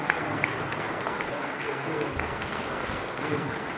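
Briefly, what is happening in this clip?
Audience applauding steadily after a chamber performance.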